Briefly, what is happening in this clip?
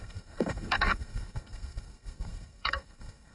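Irregular clicks, knocks and rustles of a caught bass being handled and unhooked with pliers aboard a plastic kayak.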